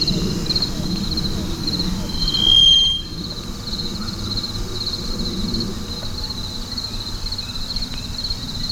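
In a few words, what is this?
insect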